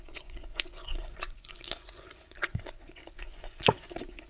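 Close-miked biting and chewing of a crispy fried chicken leg as meat is gnawed off the bone: irregular sharp clicks throughout.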